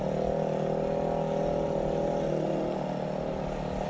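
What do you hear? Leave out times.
ATV engine running steadily under way, its note wavering a little up and down with the throttle.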